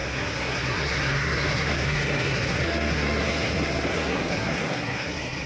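Heard from inside the cabin: a car's engine drones steadily as it ploughs through deep floodwater, under a rushing wash of water against the body and wheels. The wash swells about one and a half seconds in and eases again near the end.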